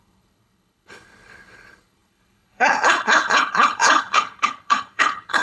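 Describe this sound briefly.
A woman laughing hard.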